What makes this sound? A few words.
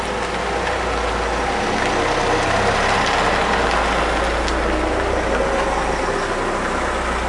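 car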